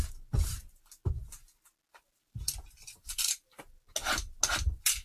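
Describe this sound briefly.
Plastic shrink-wrap being torn and peeled off a sealed trading-card hobby box by gloved hands: irregular crinkling and tearing, with cardboard rubbing.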